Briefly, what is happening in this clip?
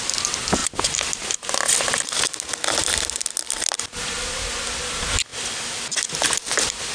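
Rapid light clicking and scraping as a brush handle digs eyeshadow out of a plastic palette and stirs it in a small plastic cup.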